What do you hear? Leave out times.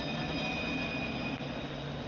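Lyon Alstom Citadis tram approaching and passing at close range.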